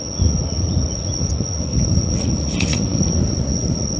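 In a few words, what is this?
insects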